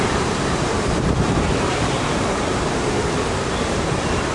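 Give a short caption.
Wind buffeting the microphone on a ship's open-sided deck, a steady rushing noise strongest in the low end.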